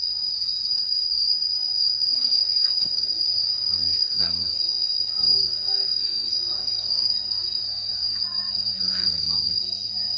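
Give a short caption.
Insects singing: one steady, high-pitched continuous trill that never breaks, over a faint low hum.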